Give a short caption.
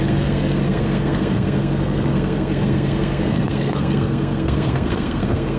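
Steady engine hum and tyre noise of a vehicle driving on a wet road, heard from inside the cabin.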